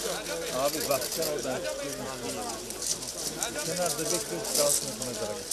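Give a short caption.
Crowd talking at once: many overlapping voices, none standing out clearly.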